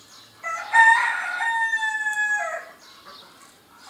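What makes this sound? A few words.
rooster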